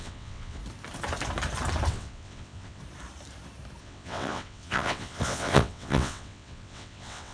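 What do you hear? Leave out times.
An English setter digging with its paws and nose at fabric sofa cushions to bury a bone.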